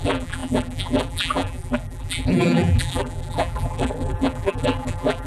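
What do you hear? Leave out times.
Close-miked chewing and mouth sounds of a man eating sundae (Korean blood sausage) hot pot, with many small wet clicks.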